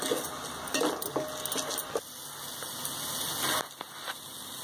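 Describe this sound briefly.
Onion, green chilli and masala mixture sizzling as it fries in the metal pot of an electric rice cooker.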